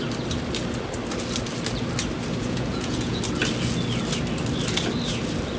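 Crinkling and rustling of packing material being pulled off a lawn mower's handle: a scatter of sharp crackles over a steady low hum.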